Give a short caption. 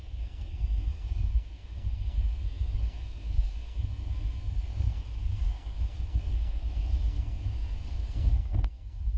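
Whitewater rapid rushing around an inflatable raft, with heavy wind and water buffeting on the action camera's microphone.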